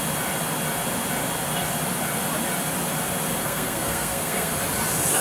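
EF64 electric locomotive standing still with its cooling blowers running: a steady whirring rush with a low hum underneath.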